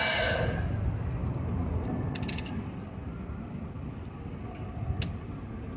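Hand-held heat gun blowing with a steady high whine, used to soften the glue of car window tint film; it cuts off less than a second in. After that comes a low background rumble with a few light clicks, a short cluster about two and a half seconds in and one more near five seconds.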